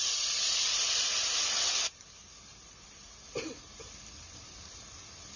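Spiced oil and masala sizzling hard in a hot kadai: a loud hiss for about two seconds that stops abruptly, then a faint steady sizzle.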